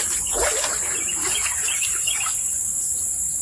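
Steady high-pitched chorus of crickets and other insects.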